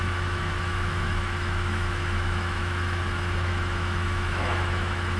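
Steady electrical hum with a constant hiss and a faint steady tone from an open microphone.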